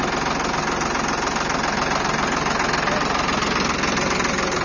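Eicher 650 tractor's diesel engine running steadily, heard up close.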